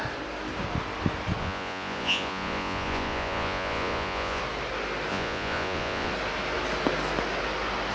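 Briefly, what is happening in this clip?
Steady ventilation fan hum and air noise in a steel ship passageway, with footsteps and a few clicks.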